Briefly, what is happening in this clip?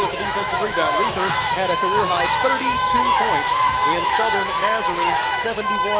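A basketball bouncing on a hardwood gym court during play, with players' and spectators' voices in the hall.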